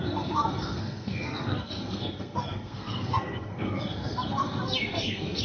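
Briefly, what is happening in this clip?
A pair of black drongos calling back and forth.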